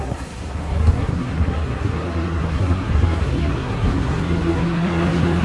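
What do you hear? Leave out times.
Road traffic heard from inside an open-sided electric tuk-tuk while riding.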